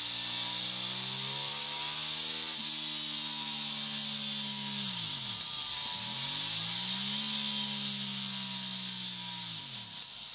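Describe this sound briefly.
Ducati Multistrada 1200's L-twin engine and exhaust under hard acceleration through the gears: the pitch climbs.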